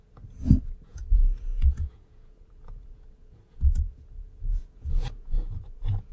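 A dozen or so short, irregular clicks from a computer keyboard and mouse, made while code is being edited.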